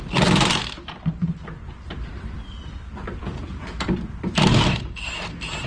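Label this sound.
hand tools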